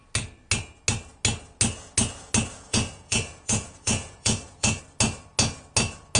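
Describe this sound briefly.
A copper-faced hammer strikes a steel socket extension used as a drift, driving a pre-war Sunbeam valve guide through a copper washer into its heated cast-iron cylinder head.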